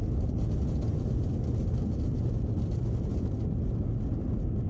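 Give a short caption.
Airliner cabin noise while the plane rolls along the runway: a steady, loud low rumble of engines and wheels.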